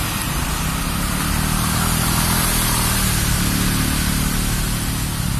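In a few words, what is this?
motor vehicle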